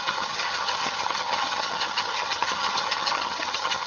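Toy ice cream cake maker's crank being turned steadily by hand, churning the cake pan through ice in the lidded plastic bowl. It makes a continuous grinding rattle full of small, rapid clicks. This is the ten-minute turning stage that freezes the ice cream mix.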